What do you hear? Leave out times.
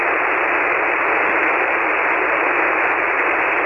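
Ham radio receiver hiss on the 40-metre band in SSB mode, held to the narrow voice passband of the receive filter: an empty channel while the other station is unkeyed. It dips as the last transmission drops out.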